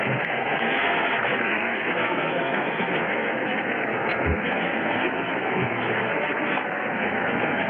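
Large audience applauding steadily, heard through an old recording with a narrow, muffled range.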